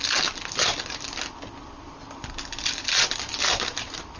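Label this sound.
foil card pack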